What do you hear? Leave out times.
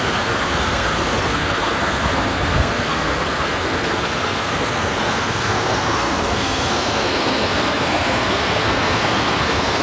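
Rainwater runoff rushing over sandstone rocks as a small seasonal waterfall: a steady rushing noise whose tone shifts a couple of times.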